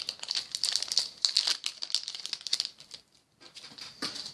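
A trading-card booster pack wrapper crinkling as it is handled and torn open by hand: dense crackling for about three seconds, a short lull, then one more brief crinkle near the end.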